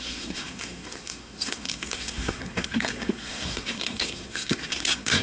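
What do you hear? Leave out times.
Crinkling of an opened foil trading-card pack wrapper and the rustle and tapping of cards being handled, in short irregular bursts with light clicks.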